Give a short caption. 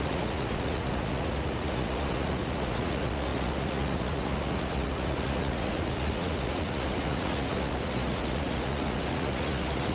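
Kicking Horse River rushing through the rocky gorge at the Natural Bridge: a loud, steady rush of white water with no breaks.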